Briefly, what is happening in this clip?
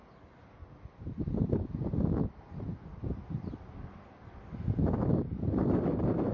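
Wind buffeting the microphone in gusts.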